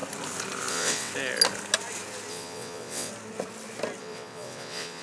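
Indistinct voices over a steady low hum of an idling vehicle engine, with a few sharp knocks and clatters scattered through.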